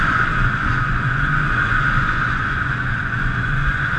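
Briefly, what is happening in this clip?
Snowmobile running at speed along a groomed trail, heard from the rider's seat as a continuous engine drone with a steady high whine.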